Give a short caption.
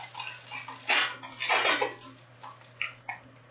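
Trading cards being handled in stacks: three stretches of cards sliding and riffling against each other, with a few sharp taps of card stacks on the table between them. A faint steady low hum runs underneath.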